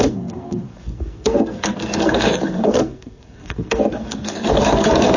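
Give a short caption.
Pfaff Quilt Expression 4.2 sewing machine stitching through faux leather and piping in several short runs.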